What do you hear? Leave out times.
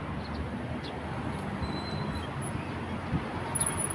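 Steady traffic noise from a busy city road.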